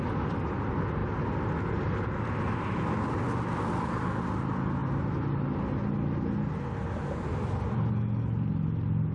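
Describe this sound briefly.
Motor vehicles running close by: a steady engine rumble.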